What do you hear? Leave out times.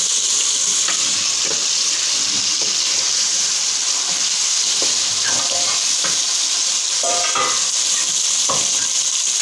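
Sliced tomatoes, onion and green chillies sizzling in hot oil in a metal karahi, stirred with a wooden spatula that scrapes and knocks against the pan now and then.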